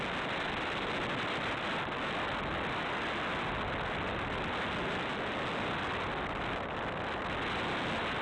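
Loud, steady rush of air over the microphone of a camera mounted on a radio-controlled Super Cub model airplane flying low as it comes in to land.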